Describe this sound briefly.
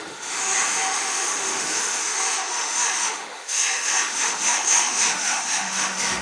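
Cordless drill running against the combine's sheet-metal panel, a steady grinding whir broken by two short pauses.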